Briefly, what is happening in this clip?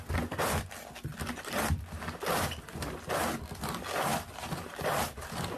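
Cabbage being shredded on an antique wooden slaw cutter.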